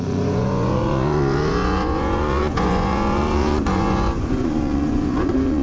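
Aprilia Tuono V4 1100 Factory's V4 engine accelerating, its pitch climbing and then dropping sharply at two quick clutchless upshifts about two and a half and three and a half seconds in, before it settles to a steadier note, with wind rush over it.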